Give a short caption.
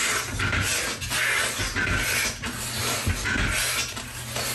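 A set of pull-ups on a bar.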